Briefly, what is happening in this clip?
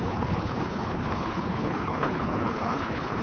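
Steady roadside ambience: an even wash of traffic noise with a thin, high, steady insect buzz over it.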